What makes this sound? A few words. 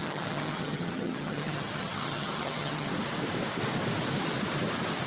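ocean waves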